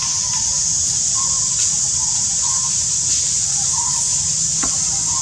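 Outdoor background: a steady high-pitched drone with a low rumble beneath, and faint short calls recurring about once a second.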